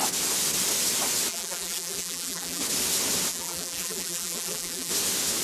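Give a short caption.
Gravity-feed compressed-air spray gun hissing steadily as it sprays primer.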